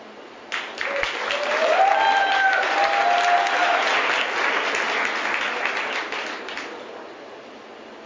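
Audience applauding, starting about a second in and dying away near the end, with one voice cheering briefly in the middle.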